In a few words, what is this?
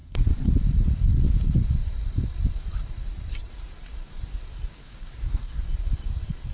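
bow shot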